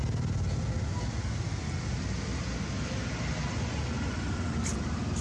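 A steady low rumble and hum of a running motor, with an even haze of noise over it and a few brief high ticks about four and a half seconds in.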